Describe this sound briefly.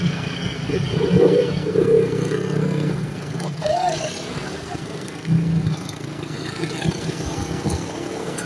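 A motor vehicle's engine running steadily amid outdoor street noise, with indistinct voices.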